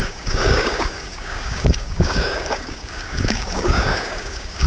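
A stand-up paddle blade stroking through calm water in repeated strokes, with low thumps the loudest sounds throughout.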